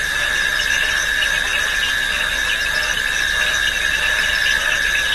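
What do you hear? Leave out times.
Steady night-time chorus of insects: continuous high trilling at two fixed pitches, one lower and one higher, over a fizzing hiss of many more callers.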